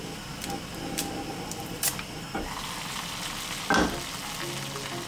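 Steady hiss from a covered saucepan of water heating on a gas stove, with a few light clicks and one louder metallic clatter of the pan's lid about three and a half seconds in.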